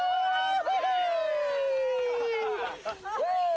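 Team cheering a contestant out: one long, high shout held for over two seconds and slowly falling in pitch, then more shouting near the end.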